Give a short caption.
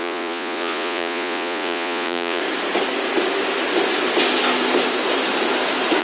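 Slow-moving train of an EF65 electric locomotive hauling a D51 steam locomotive rolling past.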